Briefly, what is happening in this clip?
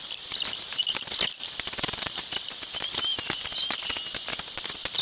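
Ratcheting torque wrench working the cylinder-head stud nuts of a small-block Ford 408, making fast runs of light metallic clicks with a few louder knocks between them. The sound comes from torquing the head down in steps.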